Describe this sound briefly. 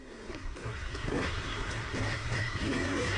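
Dirt bike engine revving up and falling back over and over as it is ridden hard down a wooded single-track trail, heard from on the bike.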